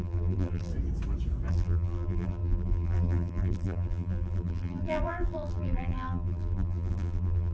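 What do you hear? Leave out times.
Steady low rumble with a constant hum inside the moving aerial tram cabin.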